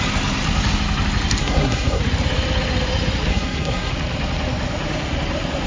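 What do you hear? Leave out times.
Road traffic.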